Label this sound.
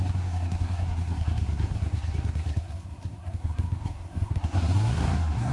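boat engine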